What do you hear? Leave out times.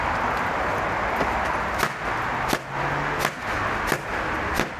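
Carpet beater whacking stuffed cushions on a wooden table.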